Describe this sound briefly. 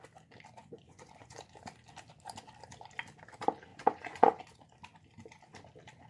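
Mixed-breed dog eating brown rice and egg with vegetables from a plastic bowl.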